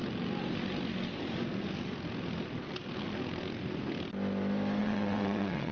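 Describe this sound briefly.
CFMoto CForce ATV's single-cylinder engine under way on a rough dirt trail, its pitch rising and falling again and again with the throttle.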